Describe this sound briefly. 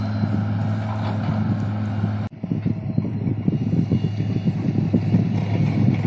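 Distant diesel excavators and trucks working.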